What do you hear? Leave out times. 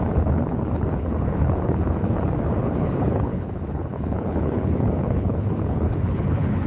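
Wind blowing on the microphone over the steady rumble of highway traffic.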